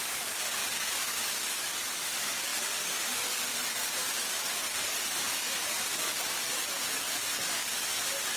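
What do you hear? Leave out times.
Steady rush of the Dudhsagar waterfall, with faint human voices underneath.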